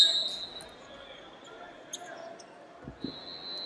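Referee's whistle blown to restart the wrestling bout: a loud, shrill single-pitch blast right at the start that trails off over a second or two. A couple of dull thumps follow about three seconds in, then another whistle.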